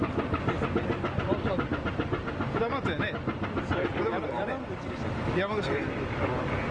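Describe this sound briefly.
Cargo ship's diesel engine running steadily, a low hum with a busy rattling clatter over it.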